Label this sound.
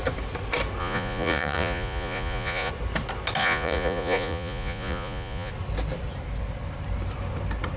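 drill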